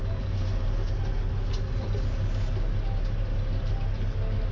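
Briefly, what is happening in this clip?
Western Star dump truck's diesel engine running steadily, a low drone heard from inside the cab, with a few scattered knocks of milled asphalt chunks dropping into the dump body from the milling machine's conveyor while the truck is loaded.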